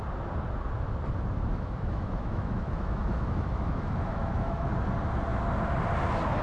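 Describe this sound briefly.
A car driving on a road: steady engine and tyre rumble.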